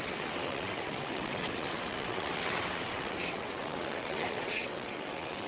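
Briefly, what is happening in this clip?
Sea waves washing steadily at the shore.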